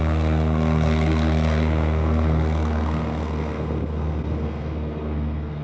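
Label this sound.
light aircraft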